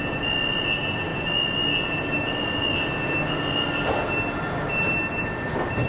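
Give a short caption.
Fuzhou Metro Line 4 train's running sound: a steady high whine over a low hum.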